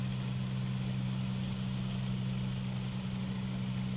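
Diesel engines of a farm tractor and a tracked rice combine harvester running steadily at low speed, an even low drone.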